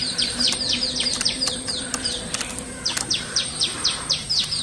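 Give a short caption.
Songbird singing.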